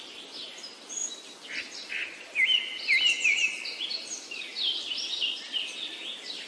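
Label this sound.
bird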